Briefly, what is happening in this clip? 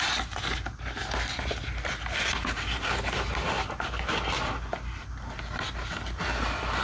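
Cardboard trading-card box being torn and worked open by hand: irregular tearing and crinkling with many short, sharp crackles, stopping and starting.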